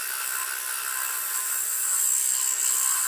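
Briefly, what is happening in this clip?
A bowl gouge cutting the tenon off the bottom of a cherry bowl spinning on a wood lathe.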